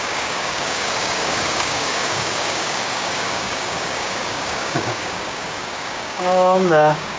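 A domestic cat meows once near the end, a drawn-out call that drops in pitch as it ends, followed by a brief higher rising call.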